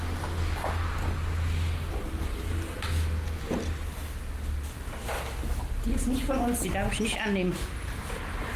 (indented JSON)
{
  "title": "refrath, dolmanstrasse, bauernmarkt",
  "description": "nachmittags in kleinem bauernamrkt an hauptverkehrsstrasse - kundengespräch\nsoundmap nrw - social ambiences - sound in public spaces - in & outdoor nearfield recordings",
  "latitude": "50.96",
  "longitude": "7.11",
  "altitude": "78",
  "timezone": "GMT+1"
}